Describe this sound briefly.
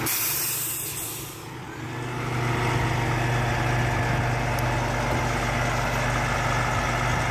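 Diesel engine of a tree-service grapple truck running steadily.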